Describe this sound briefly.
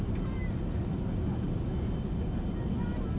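Steady cabin noise of a Boeing 747-400 in flight: an even, deep rumble of its four turbofan engines and the airflow over the fuselage, with a faint thin whine above it.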